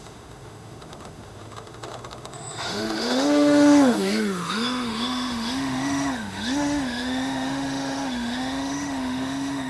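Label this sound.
RC airplane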